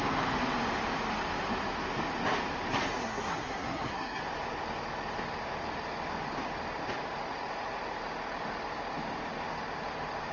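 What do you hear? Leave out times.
Class 121 'bubble car' single-car diesel railcar pulling away.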